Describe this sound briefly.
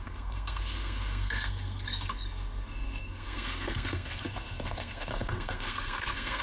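Handling noise at a workbench.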